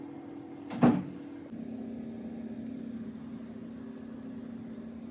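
A steady low hum, dropping slightly in pitch just under two seconds in, with a single sharp knock about a second in.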